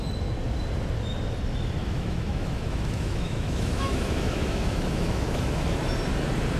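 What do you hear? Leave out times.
Motorcycle riding in city traffic, engine running under a steady rush of wind and road noise on the microphone.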